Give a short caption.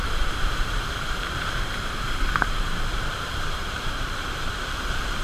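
Loud, steady roar of a big waterfall crashing into whitewater, heard up close on a helmet-mounted action camera, with a deep low rumble and a few faint knocks.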